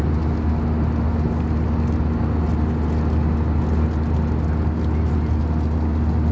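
Jet airliner engines heard from inside the passenger cabin: a loud, steady drone with a constant low hum.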